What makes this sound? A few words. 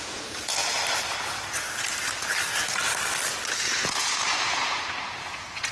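ice skates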